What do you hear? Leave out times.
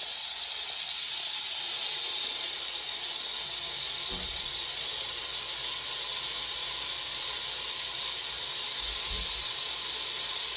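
Magic Scale Modelling light-and-sound kit running a 1/32 scale Mosquito's twin propeller motors, with simulated engine sound from its small speakers: a steady, high-pitched whirr that holds level throughout.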